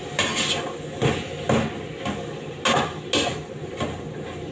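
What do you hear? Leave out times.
A utensil stirring in a stainless-steel cooking pot, clinking and knocking irregularly against the pot's sides and rim, with a few louder clanks.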